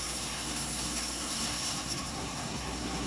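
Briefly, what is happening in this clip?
Homemade machine band saw running steadily while its blade rips mahogany boards into battens. The hiss of the cut comes and goes as board after board is fed through.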